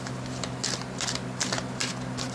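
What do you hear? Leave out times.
A deck of oracle cards being shuffled and handled in the hands: about ten soft, irregular clicks and slaps of card against card.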